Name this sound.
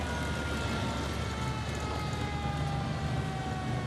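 siren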